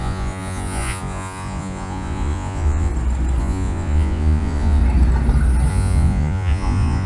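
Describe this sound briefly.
A small river ferry boat's engine running, a low rumble that swells and fades over a steady wash of outdoor noise.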